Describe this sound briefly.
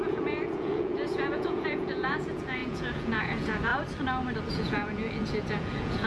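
Train running, heard from inside the carriage: a steady low rumble under a woman talking.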